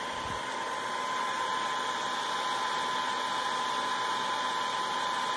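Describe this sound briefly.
Handheld hair dryer running steadily on hot air: a steady rush of air with a high motor whine held at one pitch.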